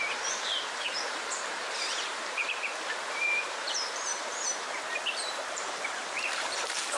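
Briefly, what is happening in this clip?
Steady rush of fast-flowing river water, with many short, high bird chirps scattered throughout.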